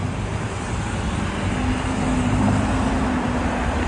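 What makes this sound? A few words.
traffic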